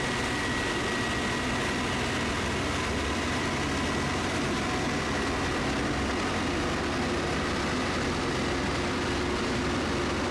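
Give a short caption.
Subway snow-thrower work train passing slowly, its diesel engines and rotating snow blower running steadily, with a thin high whine over a constant heavy hum and the rush of thrown snow.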